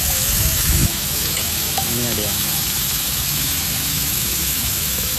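Cheese sizzling on a tabletop charcoal barbecue grill pan, a steady hiss.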